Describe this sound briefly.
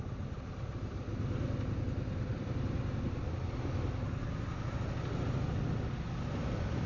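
Kawasaki VN2000 V-twin motorcycle engine running steadily on the move, with wind rushing over the microphone.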